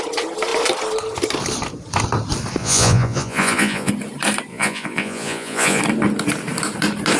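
Two small screws being fitted by hand through a metal panel plate into the plastic body of a rotary changeover switch: irregular light clicks, taps and scrapes of metal and plastic being handled.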